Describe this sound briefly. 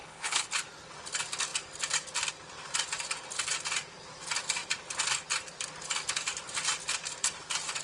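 Battery-powered rotating fishing game toy running: its plastic pond and fish turn with a rapid, uneven stream of clattering clicks over a faint motor hum.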